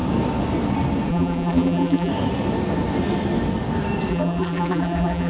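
Singapore MRT train noise at the platform: a steady, loud rumble with a steady hum running through it. A second, higher whine joins about four seconds in.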